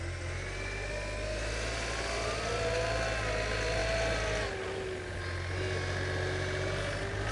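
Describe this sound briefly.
Hitachi ZW40 compact wheel loader's diesel engine running and revving as it pushes and lifts snow, with a whine that rises and falls with the revs.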